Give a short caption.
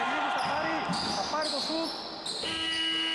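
Indoor basketball game: the ball bouncing on the hardwood court, sneaker squeaks and players' and coaches' shouts, all echoing in a large gym.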